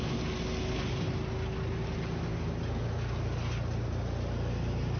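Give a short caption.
A wood chipper's engine running steadily at a constant pitch.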